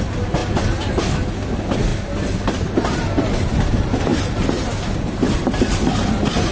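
Passenger train running steadily, its wheels clattering on the rails with a continuous rumble, heard from an open carriage door or window.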